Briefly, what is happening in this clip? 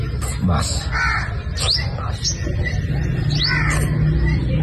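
Birds calling.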